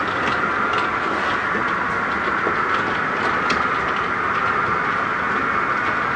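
Model railway train running on its track, heard close up from a camera riding on it: a steady motor whine with light, irregular clicks of wheels over the rail joints.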